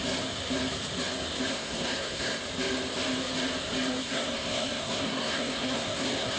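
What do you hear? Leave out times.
LNER A4 Pacific steam locomotive standing with steam hissing steadily from it.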